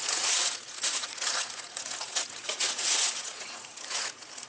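Tissue paper crinkling and rustling as hands pull it back inside a cardboard box, loudest at first, then in short irregular bursts that fade toward the end.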